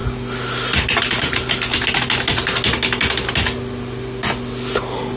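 Computer keyboard being typed on, a rapid run of keystrokes entering a serial number for nearly three seconds, followed about a second later by one louder single click and a faint one after it.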